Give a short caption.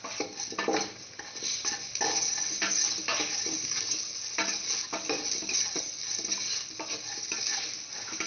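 Chopped chayote, onion and shallots sizzling in oil in a metal pan as they are stirred, with a steady hiss and frequent irregular scrapes and knocks of the stirring utensil against the pan.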